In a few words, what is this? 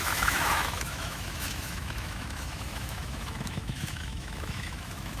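rustling leaves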